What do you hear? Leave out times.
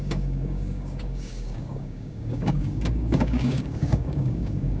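Car engine and tyre noise, heard from inside the car as it pulls away, builds up and settles into a steady low drone while driving.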